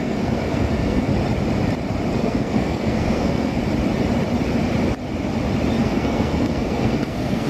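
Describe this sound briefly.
Floodwater rushing over the stepped overflow of a reservoir weir, a loud steady rushing noise.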